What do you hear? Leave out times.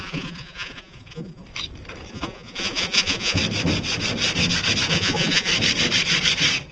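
Cordless angle grinder running steadily while it trims a fiberglass edge.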